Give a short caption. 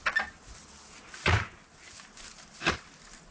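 A digging tool chopping into the soil of the hole: three sharp strikes.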